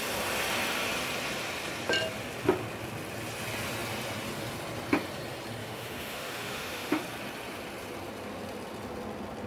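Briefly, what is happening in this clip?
Thin egg-and-flour batter sizzling in a hot, lightly oiled non-stick pan as a ladleful is poured and spread round.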